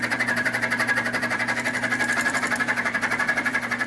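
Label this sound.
milling machine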